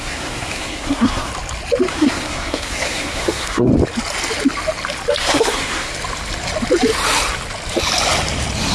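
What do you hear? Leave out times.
Small waves lapping and splashing against a rocky lakeshore.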